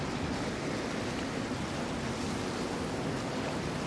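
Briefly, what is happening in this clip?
Skater 50 catamaran powerboat running at speed.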